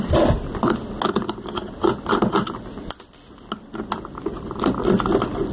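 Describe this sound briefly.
Small hard-plastic parts of a hand-press dynamo flashlight being handled and pulled apart, making irregular clicks, taps and light rustling scrapes.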